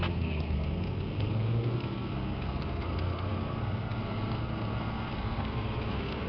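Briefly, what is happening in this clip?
A car engine running steadily over a low street background noise.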